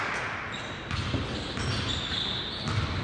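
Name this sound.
basketball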